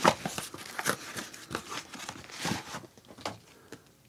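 Crinkling and tearing of packaging as a gift package is unwrapped by hand, in quick irregular rustles that die away near the end.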